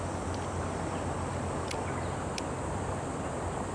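Steady outdoor noise of wind and moving water, with two short sharp clicks about two seconds in and again just after.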